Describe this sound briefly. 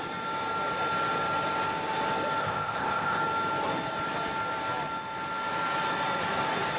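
Jet engine wash.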